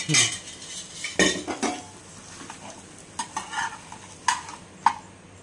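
A perforated metal spatula scraping and knocking against a metal frying pan several times as it lifts and turns a paratha, over a faint sizzle of the paratha frying in oil.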